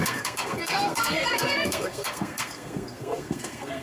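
Players' and spectators' voices calling out across an open playing field during play, with a run of short sharp taps over the first two or three seconds.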